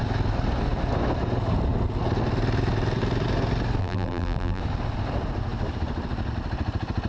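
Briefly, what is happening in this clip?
KTM 690 Duke's single-cylinder engine running through an Akrapovic slip-on exhaust with the catalytic converter bypassed, heard on the move.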